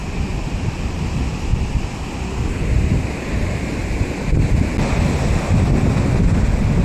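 Wind buffeting a phone's microphone, an uneven low rumble over a steady outdoor rushing noise.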